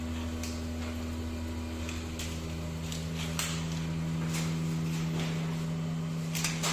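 Plastic tray vacuum-forming (thermoforming) machine running: a steady mechanical hum, with a second lower tone joining about two seconds in, broken by several short hisses of compressed air from its pneumatic valves.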